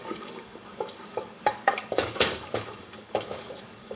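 A wooden spoon stirring tomato paste in a metal pot, with a string of irregular sharp knocks and scrapes of the utensil against the pot.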